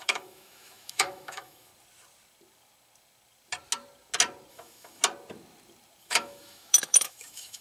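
Sharp metallic clicks and clinks, a dozen or so at uneven spacing with a pause in the middle, from a socket ratchet and loose sockets being worked against the metal housing of an oil burner.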